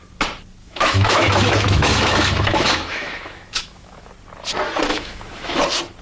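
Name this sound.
organ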